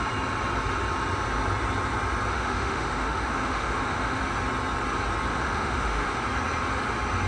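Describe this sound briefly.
A machine running steadily: an even rushing noise with a constant thin whine over a low rumble, unchanging throughout.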